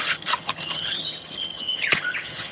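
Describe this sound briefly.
Knocks and scrapes of a shovel and hands handling wet clay clods.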